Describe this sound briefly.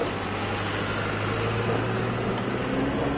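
Snowplow truck with a salt spreader, its engine running with a steady low hum as it drives away.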